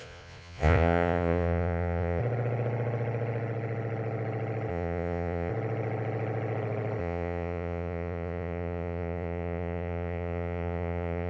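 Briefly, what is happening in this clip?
Supercharged 6.2-litre HEMI V8 of a 2021 Dodge Charger SRT Hellcat Widebody, exhaust with a 3-inch mid-muffler delete, cold-starting: a brief crank.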